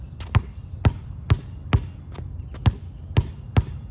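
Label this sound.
basketball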